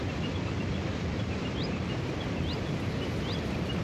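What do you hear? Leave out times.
Steady rushing of a waterfall and rapids pouring over rocks.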